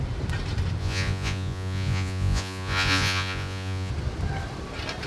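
Open firewood fire crackling, with scattered sharp pops and a brief hiss about three seconds in. Wind rumbles low on the microphone.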